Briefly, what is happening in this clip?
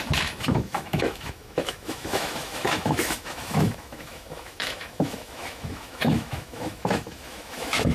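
A kitten playing around a plastic crate on a wooden floor: irregular light taps, knocks and scrapes.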